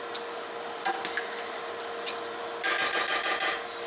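A metal stirring spoon knocks once, then is dropped into an empty tin can and rattles against its sides in a quick run of ringing clicks, lasting under a second. A faint steady hum runs underneath.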